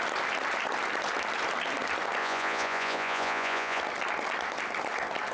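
Audience applauding: dense, steady clapping that stops abruptly at the end.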